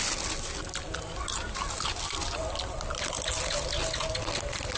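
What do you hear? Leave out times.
Close-up chewing and crunching of food, mixed with clear plastic bags rustling and crinkling as hands pick food out of them. The sounds come in irregular clicks and short bursts.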